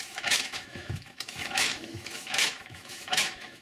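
Glossy magazine pages being turned by hand: about four quick paper swishes and rustles as the pages are flipped over.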